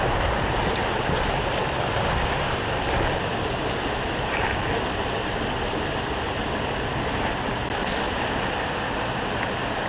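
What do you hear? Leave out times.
Shallow creek water running steadily over rocks, with a few scattered clicks and low thumps.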